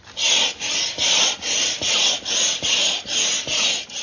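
Advanced Elements Double Action Hand Pump inflating an inflatable kayak's main chamber: a loud rush of air with each pump stroke, about nine strokes at a little over two a second, starting about half a second in.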